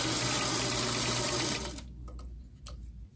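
Singer sewing machine running steadily as it stitches a seam, stopping about one and a half seconds in. One light click follows about a second later.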